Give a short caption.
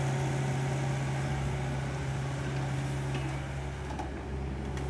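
John Deere compact excavator's diesel engine running steadily under work.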